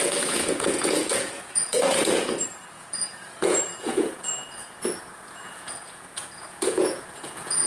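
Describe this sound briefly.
A border collie puppy moving about on a hardwood floor, with irregular clicks, scrapes and knocks as it paws and noses at things.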